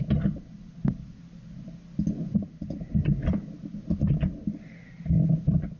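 Computer keyboard keys and mouse buttons clicking in short clusters of two or three as shortcuts are pressed, with Shift+R and Ctrl+Z typed in bursts.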